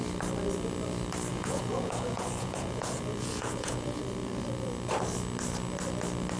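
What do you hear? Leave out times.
Chalk tapping against a chalkboard as an equation is written.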